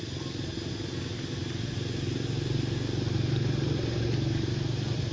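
Low engine hum of a passing motor vehicle, swelling to its loudest past the middle and easing off near the end.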